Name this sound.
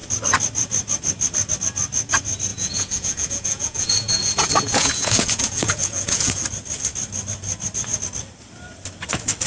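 insects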